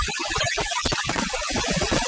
India, Maharashtra, Mumbai, Mahalaxmi Dhobi Ghat, Rub, laundry